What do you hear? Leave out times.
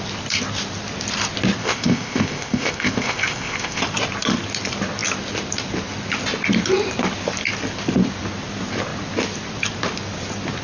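Close-up eating sounds: a person chewing and crunching raw onion and other raw vegetables with mouthfuls of rice.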